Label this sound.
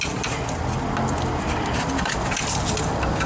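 hand tools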